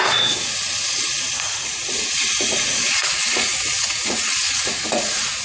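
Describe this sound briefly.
Butter, flour and onions sizzling in a stainless steel pot while cubed boiled beetroot is scraped in and stirred with a wooden spoon.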